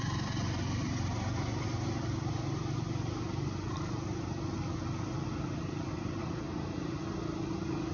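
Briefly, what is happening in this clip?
Steady traffic noise with a constant low hum.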